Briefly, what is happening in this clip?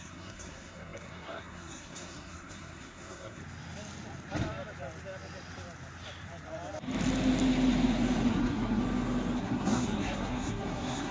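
Indistinct voices of people talking over steady road traffic and engine noise.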